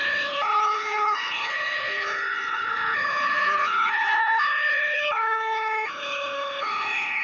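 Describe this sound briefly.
Several emergency vehicles' two-tone sirens (German Martinshorn) sounding at once, loud and starting abruptly. Their alternating high and low notes overlap out of step at different pitches.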